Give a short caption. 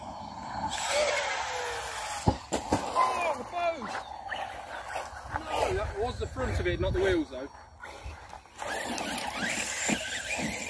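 Distant, unintelligible voices of people talking and calling out, with a few sharp clicks and a stretch of low wind rumble on the microphone.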